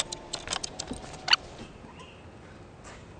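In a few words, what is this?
tape measure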